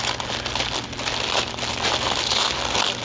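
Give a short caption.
Tissue paper wrapping being pulled open and unfolded by hand: continuous crinkling and rustling, with a few sharper crackles as it is pulled apart.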